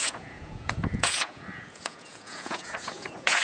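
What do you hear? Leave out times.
A sword blade slicing through a hand-held sheet of paper again and again.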